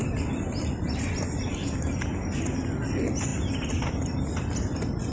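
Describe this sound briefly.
Outdoor ambience of small birds chirping over a steady low rumble.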